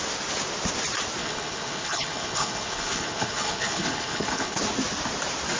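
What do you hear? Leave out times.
Cardboard shipping box being handled and opened, faint: scattered light taps, scrapes and rustles.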